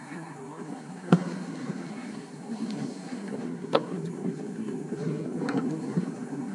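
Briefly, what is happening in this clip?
Several sharp knocks and clicks from handling a fishing rod and spinning reel in a canoe.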